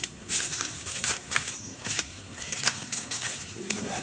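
Footsteps along a dirt path, heard as irregular light clicks and small scuffs, several a second.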